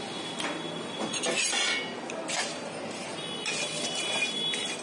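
A steel plate knocking against a dry pan as whole spices are tipped in, then a steel spatula scraping and clinking in the pan as coriander seeds, cumin and dried red chillies are stirred for dry roasting. There are several sharp clinks, some with a brief metallic ring.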